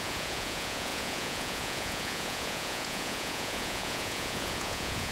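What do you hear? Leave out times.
Steady rain falling, an even hiss with a few single drops ticking out above it.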